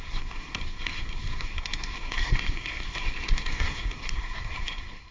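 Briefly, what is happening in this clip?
Canyon Spectral mountain bike riding down a dirt and rocky singletrack: steady tyre and trail noise with low rumble, rattling, and sharp knocks as the bike hits bumps and rocks.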